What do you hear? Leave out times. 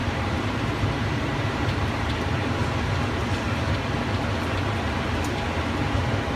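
Steady running noise heard from inside a cable-drawn Doppelmayr Cable Liner people-mover car travelling along its guideway: an even low rumble with a faint steady whine above it.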